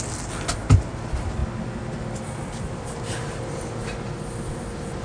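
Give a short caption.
Thin plastic packaging bag crinkling as it is scrunched up in the hands.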